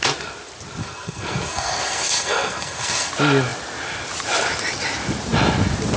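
Compound bow shot: one sharp snap of the released string about a quarter second in, loud against an otherwise quiet field. Faint rustling and a brief low voice sound follow.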